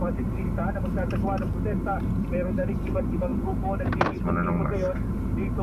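A man talking over the steady low hum of a car cabin, with one sharp click about four seconds in.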